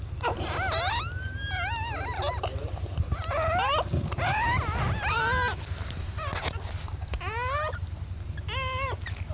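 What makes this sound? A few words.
puppy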